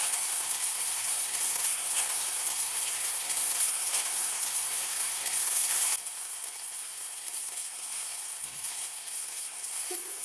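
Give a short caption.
Potato patties shallow-frying in hot oil on a flat pan.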